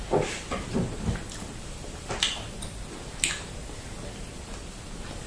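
A few faint, scattered clicks and mouth smacks of eating boiled corn on the cob.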